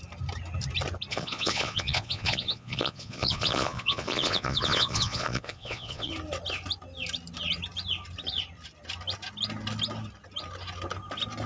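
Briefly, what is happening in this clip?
Newly hatched chicks peeping.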